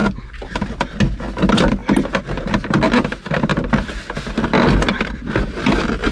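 C5 Corvette's plastic seat-belt trim panel being pulled and worked free by hand: a string of irregular plastic clicks, knocks and scrapes.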